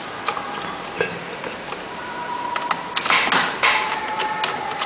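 Small clicks and ticks of a laptop heatsink being pressed back into place over the processor and its screws turned with a small screwdriver, with a couple of brief scuffs about three and a half seconds in.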